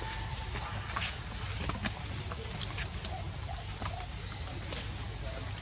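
Steady, high-pitched drone of insects, with faint scattered ticks and clicks.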